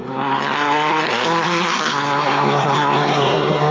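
Ligier JS P320 LMP3 race car's Nissan VK56 5.6-litre V8 accelerating hard, its pitch climbing, breaking off briefly about two seconds in, then climbing again.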